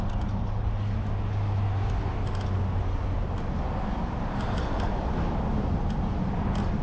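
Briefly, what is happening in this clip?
Steady wind and road noise from riding, rumbling on a GoPro's microphone, with a low steady hum and a few faint ticks.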